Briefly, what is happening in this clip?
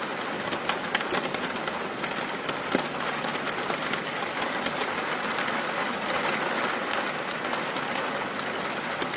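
Steady rain falling, with the sharp ticks of individual drops striking close by.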